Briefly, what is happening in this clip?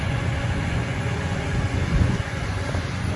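Steady low rumble of vehicle and boat engines.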